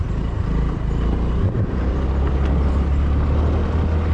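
A two-wheeler's small engine running under way, pulling off: a steady low engine hum under a hiss of wind and road noise. The hum firms up about halfway through.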